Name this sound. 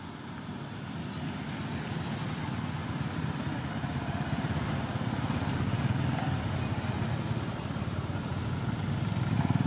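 vehicle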